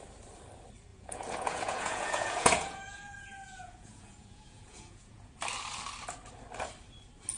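Plastic toy carts rolling and scraping over a tile floor in two short spells, with a sharp click in the middle of the first and another near the end. A brief, faint, falling squeak follows the first click.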